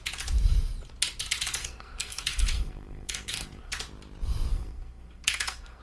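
Computer keyboard being typed on: short, irregular runs of keystroke clicks with brief pauses between them.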